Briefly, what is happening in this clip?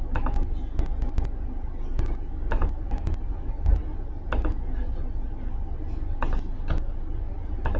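Irregular clicks of a computer mouse and keyboard, single and in quick little clusters, over a low steady hum.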